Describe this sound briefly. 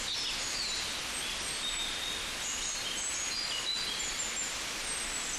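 Many small birds chirping and twittering in an evening chorus: dense, overlapping high chirps and short trills, over a faint steady hiss.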